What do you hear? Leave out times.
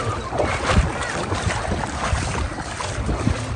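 Beach lagoon ambience: water splashing and lapping with wind noise on the microphone and faint voices.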